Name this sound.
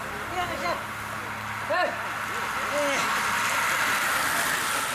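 car engine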